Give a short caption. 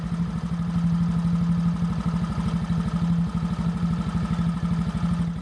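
Yamaha Mio Fino scooter's single-cylinder four-stroke engine, with a 54 mm big-bore block and an MT8 aftermarket exhaust, idling between short throttle blips.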